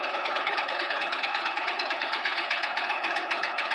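Homemade steam/air engine running on compressed air at about 82 PSI after starting on its own, with a fast, even beat.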